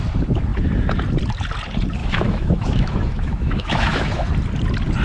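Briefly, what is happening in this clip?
Wind buffeting the microphone on a small fishing boat as an irregular low rumble, with brief spells of water splashing against the hull.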